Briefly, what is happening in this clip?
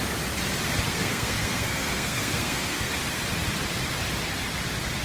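Waterfall rushing steadily, a dense even noise of falling water.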